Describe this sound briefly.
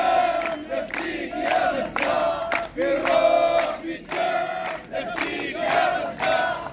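A crowd of protesters shouting slogans together in unison, short rhythmic phrases repeated over and over with many voices overlapping.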